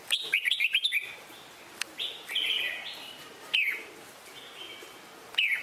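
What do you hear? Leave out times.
Red-whiskered bulbul calling.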